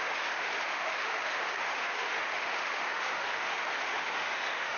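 A large seated audience applauding, a dense, steady clapping that holds at one level throughout.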